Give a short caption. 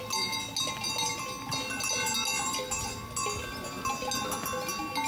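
Cowbells clanking irregularly on grazing cattle, a jumble of metallic rings and ticks.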